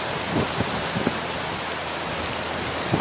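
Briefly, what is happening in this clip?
Steady rain with wind buffeting the microphone.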